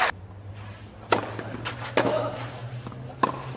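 Crowd applause that cuts off abruptly, followed by a tennis ball being struck with rackets and bouncing on the clay court: four sharp pops about a second apart, over a low steady hum.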